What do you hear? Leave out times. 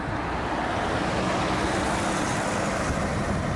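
Wind buffeting the microphone and road rumble from a moving electric scooter.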